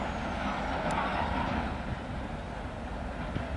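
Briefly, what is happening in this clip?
Freight train of open gondola wagons rolling on the rails: a low rumble with irregular knocks from the wheels.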